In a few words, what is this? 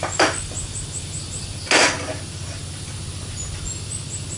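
knocks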